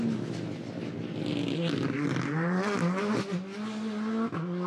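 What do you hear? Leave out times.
Rally car engine passing close at full stage speed.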